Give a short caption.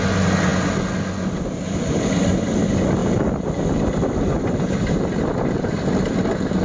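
Kubota DC-70 Plus combine harvesters running while cutting and threshing rice. The engines give a steady, loud drone with a low hum that swells at times, over the rushing noise of the cutting and threshing gear.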